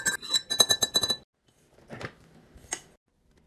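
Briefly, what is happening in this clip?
Ceramic and glass kitchen items handled and set down on a granite countertop: scattered separate knocks and clinks.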